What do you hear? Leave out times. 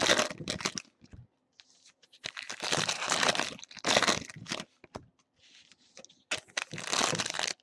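Foil trading-card pack wrappers being torn open and crinkled by hand.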